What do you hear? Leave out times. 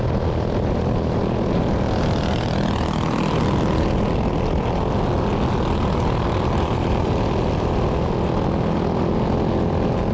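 Minibike's small engine running steadily, with only slight changes in pitch.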